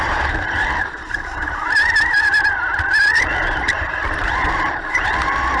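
Traxxas Stampede 4x4 RC truck's electric motor and gears whining at high pitch. The whine wavers and climbs between about one and a half and three seconds in as the throttle changes, and dips briefly a little after half a second in.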